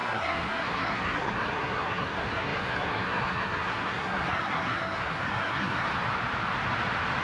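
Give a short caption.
Steady, even roar of road traffic with a low rumble under it, unchanging throughout; a few faint, short high chirps sound over it.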